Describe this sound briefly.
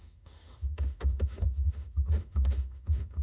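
Plastic slip-joint nuts on a PVC sink drain being turned and snugged by hand: a run of small clicks and rubbing of plastic on plastic, with dull low thumps as the pipes are handled.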